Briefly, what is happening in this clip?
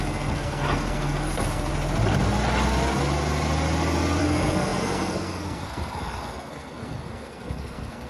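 Iveco side-loading garbage truck working its hydraulic arm: the diesel engine revs up and settles back as the arm lifts, tips and lowers wheelie bins, with rising and falling hydraulic whines.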